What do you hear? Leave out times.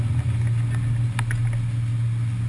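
Steady low drone of a commuter ferry's engines.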